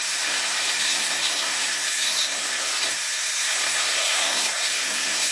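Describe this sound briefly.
Electric angle grinder grinding a steel machete blank.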